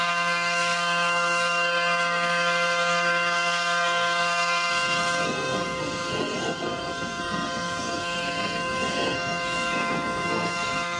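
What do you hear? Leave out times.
ACA Allertor 125 rotating electromechanical siren with 9/12 dual-tone ports, sounding a steady full-alert tone: a loud, unwavering two-note chord.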